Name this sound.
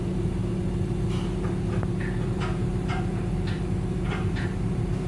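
engine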